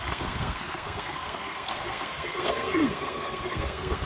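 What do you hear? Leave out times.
Pedal rail bike rolling along the track: a steady rumble of steel wheels on rail.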